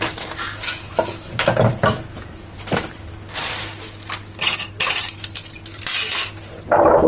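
Metal measuring spoons and spice jars clinking and knocking against a hard countertop as they are picked up and cleared away, with bursts of rustling in between.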